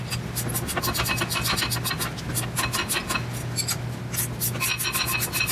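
Ratchet wrench clicking rapidly in several spells as it backs out the loosened caliper bracket bolts, each click with a slight metallic ring.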